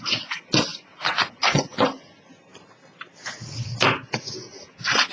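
Chipboard and paper being handled and pressed down by hand on a cutting mat: a string of quick taps and clicks with some rustling, and a sharp knock about four seconds in.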